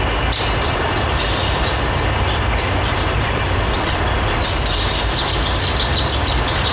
組合屋生態池, 埔里鎮桃米里 - Ecological pool
Cicadas cry, Frogs chirping, Bird sounds
Zoom H2n MS+XY